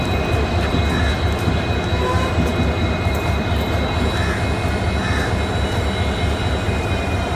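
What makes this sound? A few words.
diesel locomotive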